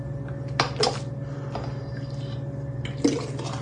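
Hot salsa being ladled from a stockpot through a metal canning funnel into a glass jar. There are a few short wet pours and knocks of the ladle, about a second in and again about three seconds in, over a steady low hum.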